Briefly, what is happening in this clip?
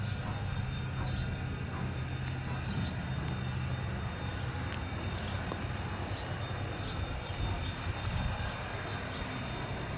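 Strasburg Rail Road No. 90, a 2-10-0 steam locomotive, drifting slowly closer.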